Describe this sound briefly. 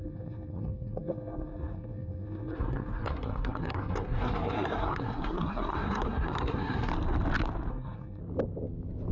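Water gurgling and sloshing around a camera held at and under the sea surface, over the steady hum of a boat motor.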